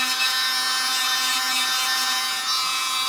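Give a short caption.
Electric manicure nail drill running steadily in reverse with a thin bit, a steady motor whine, as it works the underside of a gel nail's free edge.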